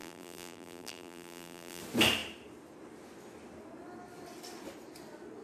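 Handling knocks from a satellite receiver's circuit board and case being fitted back together: one loud clack about two seconds in and a sharp click near the end, over a steady low hum.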